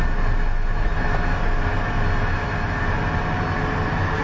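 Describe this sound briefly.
Twin turbofan engines of a Beechcraft Premier 1A heard from the cockpit: a steady jet whine over a low airframe rumble.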